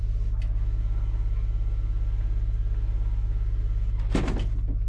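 Motorhome's onboard generator running as a steady, pulsing low hum. A motorized window shade rolls up, with a brief loud clatter about four seconds in.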